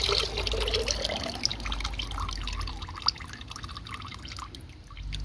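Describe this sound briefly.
Diesel fuel draining from a removed fuel filter into a drain pan: a click.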